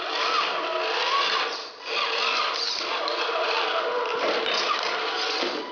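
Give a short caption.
Tamiya Ford F350 high-lift RC crawler's electric motor and gearbox whirring steadily as the truck crawls over broken bricks and tiles, with scattered clicks of the tyres on the rubble.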